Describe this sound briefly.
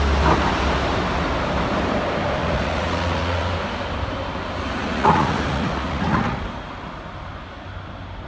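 Articulated electric tram pulling away and moving off.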